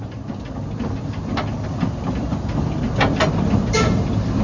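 Narrow-gauge steam locomotive running along the track, heard from its cab: a dense steady rumble with a few sharp metallic knocks from the wheels and rails, growing louder over the first few seconds.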